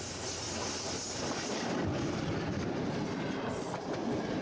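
SU42 diesel-electric locomotive and its passenger coaches passing close by: the engine running and the wheels clattering over rail joints, with a few sharp knocks.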